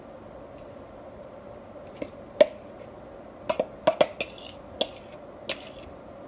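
A metal fork clinking and scraping against the bowls as shredded beef is pushed off a ceramic bowl into a tub of beaten eggs: about nine sharp clinks, the loudest about two seconds in and a quick cluster a second later. A faint steady hum runs underneath.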